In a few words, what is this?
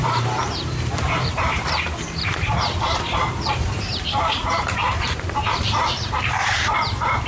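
chicken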